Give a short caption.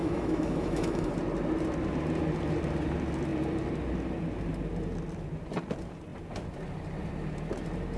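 1996 Mazda Miata's 1.8-litre four-cylinder engine and road noise heard from inside the cabin while driving: a steady drone.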